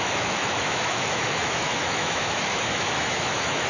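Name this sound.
loom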